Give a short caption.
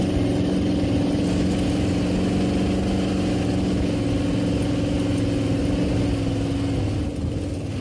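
Sand rail's engine running under load as it drives over dunes.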